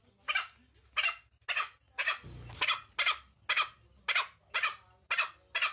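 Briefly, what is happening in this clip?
Green junglefowl lure call.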